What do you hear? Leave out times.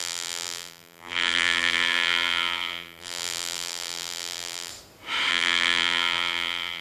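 A man's slow, deep yogic breathing through the nose.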